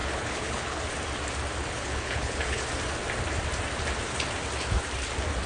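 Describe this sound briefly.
Monsoon rain falling steadily, with scattered drops ticking on nearby surfaces.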